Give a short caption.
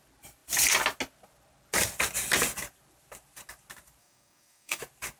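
Handling noises close to the microphone.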